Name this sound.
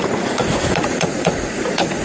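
fork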